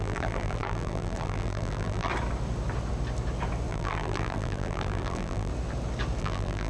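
Irregular light clicks and taps, about a dozen over several seconds, over a steady low hum.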